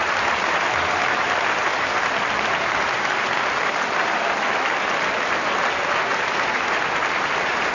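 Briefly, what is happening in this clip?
Concert audience applauding.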